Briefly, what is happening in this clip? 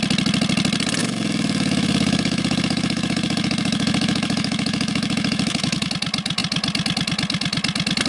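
Suzuki Intruder 1400's V-twin running through Cobra drag pipes with baffles, revved several times, the pitch climbing and falling back with each blip, between stretches of idle.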